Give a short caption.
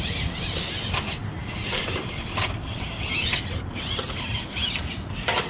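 1/24-scale RC rock crawlers grinding over rocks: small electric motors and gears whining, with tyres and plastic bodies clicking and scraping on stone.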